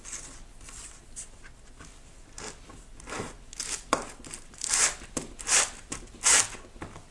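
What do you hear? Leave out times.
A medium-grit sanding sponge rubbed over smooth styrene plastic card in short, light one-way strokes, roughing up its shiny surface.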